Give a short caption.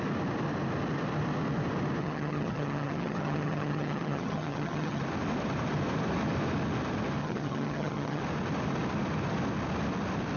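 Steady, unbroken drone of an aircraft's engines heard from on board the aircraft.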